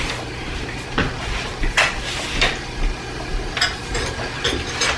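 Scattered light clicks and taps of kitchen items being handled at the counter, about half a dozen over a few seconds.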